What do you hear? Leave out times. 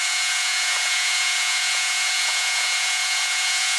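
Outdoor night ambience sped up sixfold with the timelapse, so it comes out as a steady, thin, high-pitched hiss with scattered faint clicks.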